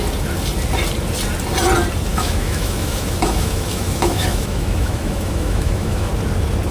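Onion, green chilli and diced potato sizzling in oil in a non-stick pan while a steel spoon stirs them, with a few sharp knocks of the spoon against the pan.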